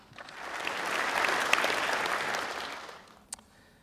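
Audience applauding: the clapping swells up over about a second and dies away after about three seconds. A single sharp click follows near the end.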